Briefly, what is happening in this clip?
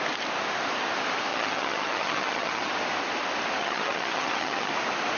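Steady rush of falling water, like a waterfall or cascade, holding an even level throughout.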